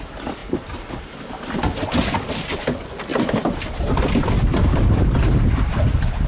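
Irregular knocks and clatter of a landing net, with a landed fish in it, against the wooden boat and cooler. A low rumble of wind on the microphone grows louder about three and a half seconds in.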